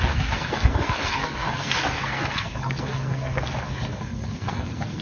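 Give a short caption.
Small waves lapping steadily at the water's edge, with wind rumbling on the microphone.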